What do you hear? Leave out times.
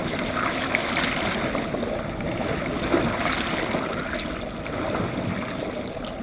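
Water rushing and churning past a GoPro held underwater from a moving sailing yacht, heard muffled through the camera's waterproof housing.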